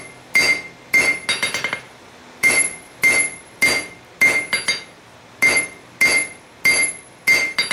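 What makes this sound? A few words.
hammer on anvil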